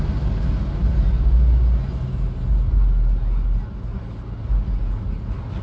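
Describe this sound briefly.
Audi 2.0 TFSI turbocharged four-cylinder engine accelerating hard through the gears, revs rising and dropping back at each shift, with road and wind noise inside the cabin. It is being road-tested to check that it pulls under boost after a worn camshaft lobe and high-pressure fuel pump follower were replaced.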